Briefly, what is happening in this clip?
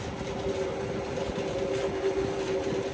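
Water rushing and churning through a gap in a sandbag bund into a channel, a steady rush.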